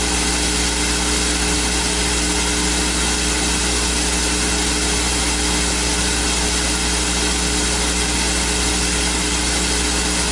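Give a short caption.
Steady hiss with a low hum and a few constant tones beneath it, never changing. This is electrical noise on the recording, and no speech comes through it.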